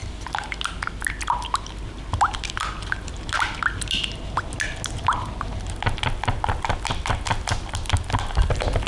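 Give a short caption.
Hand whisk beating mascarpone and fresh cream in a glass bowl, the cream thickening as it is whipped.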